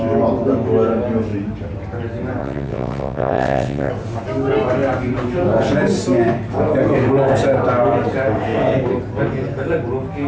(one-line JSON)
{"title": "Braník station cafe, Pikovická, Praha, Czechia - Braník station cafe", "date": "2022-04-06 10:30:00", "description": "This cafe is one of the few station cafes in Prague still operating. it is very popular with local workers for lunch. We were just drinking coffee, but the food looked pretty good.", "latitude": "50.03", "longitude": "14.41", "altitude": "195", "timezone": "Europe/Prague"}